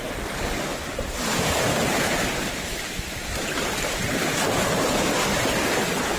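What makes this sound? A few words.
sea waves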